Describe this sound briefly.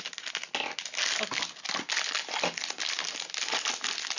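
Silver foil blind-box pouch crinkling and crackling continuously as it is handled and pulled open by hand.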